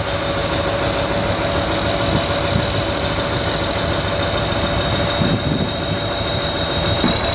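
Engine of a heavy boat-moving truck running steadily at low speed as it hauls a large sailboat on a trailer.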